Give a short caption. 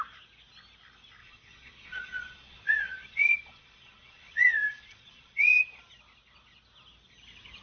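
Herding whistle commands to a border collie: a series of short, loud whistled notes, each a single rising or falling slur.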